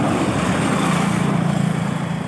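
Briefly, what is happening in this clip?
Road traffic: a motor vehicle's engine hum and tyre noise growing louder as it approaches along the road.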